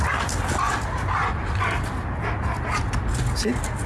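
Large dog growling in short bursts, about two a second, during rough play with a person; the bursts stop about three seconds in.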